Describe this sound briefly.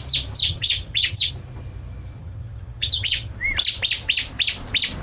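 Bar-winged prinia (ciblek) singing.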